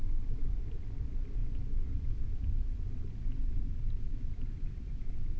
Mic/Recorder: Aquarian H2A / Fostex FR-2LE
trams rumbling - a tour boat passing by